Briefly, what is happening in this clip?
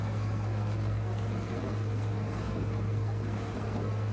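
A ship's engine running with a steady low hum under a continuous hiss of wind and water, as heard from a vessel under way at sea.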